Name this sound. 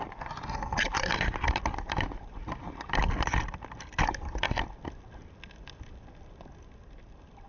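action camera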